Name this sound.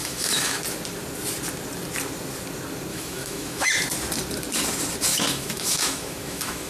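blender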